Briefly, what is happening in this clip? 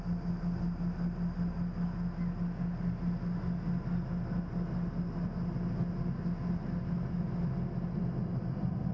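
Cabin noise of an airliner taxiing: the engines run steadily with a strong low hum and a faint high whine, over the rumble of the wheels rolling on the taxiway.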